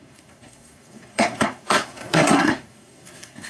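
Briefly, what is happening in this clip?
A power washer's long electrical cord being cut and handled: sharp snips and knocks scattered through, with longer stretches of rustling and scraping as the cord is pulled and gathered.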